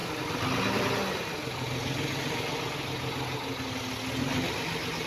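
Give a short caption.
Heavy diesel engines of earthmoving machines running steadily under load.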